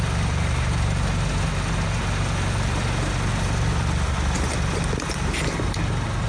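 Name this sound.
motor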